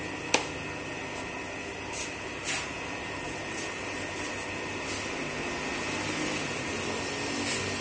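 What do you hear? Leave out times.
Commercial dough mixer running steadily, its motor humming with a steady high tone as the kneading arm churns flour and water in a steel bowl.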